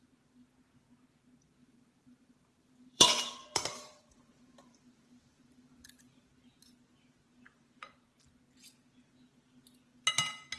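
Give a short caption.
Metal spoon and fork clinking against each other and against a glass baking dish as stuffing is spooned into round courgettes: scattered single clinks that ring briefly.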